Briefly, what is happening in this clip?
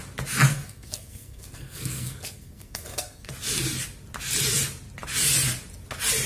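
Hands rubbing and smoothing a diamond painting canvas in its plastic packaging.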